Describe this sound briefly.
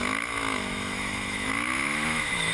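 Dirt bike engine running steadily at speed.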